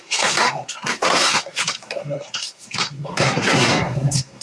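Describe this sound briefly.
Trading card packs being opened and cards handled on a glass counter: a run of sharp clicks and rustles.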